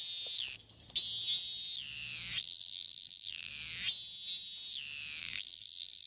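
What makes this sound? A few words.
cicada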